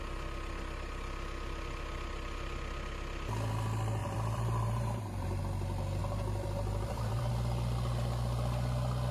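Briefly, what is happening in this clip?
Heavy diesel engine running.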